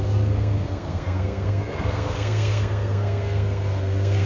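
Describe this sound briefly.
Outboard motor of a wooden canoe running steadily with a low drone.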